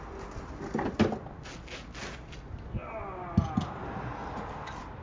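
Metal clunks and knocks as a Ford MTX-75 gearbox is worked loose from a 2.0 Zetec engine's bell housing and pulled free. About three seconds in there is a drawn-out falling squeal with a couple of dull thumps.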